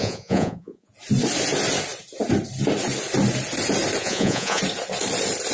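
Plastic shopping bag and packaging rustling and crinkling as groceries are pulled out. A few short handling sounds come first, then a brief pause about half a second in, then continuous rustling.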